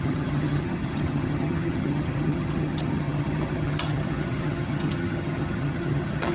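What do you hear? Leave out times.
Restaurant kitchen background: a steady low hum of kitchen equipment with scattered sharp clinks, like utensils or dishes.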